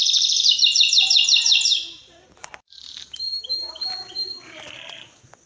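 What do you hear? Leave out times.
Songbird singing: rapid, high-pitched chirps and trills in repeated phrases.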